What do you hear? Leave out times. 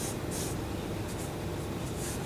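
Stick of charcoal scraping across drawing paper on an easel: about a dozen quick, irregular sketching strokes, each a faint scratchy hiss.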